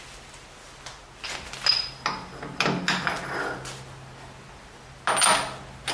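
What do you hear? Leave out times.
Steel fixture parts clanking and scraping against the cast-iron compound rest of a metal lathe as a jig block is set down and fitted where the tool post was. It comes as a string of separate metal knocks and slides.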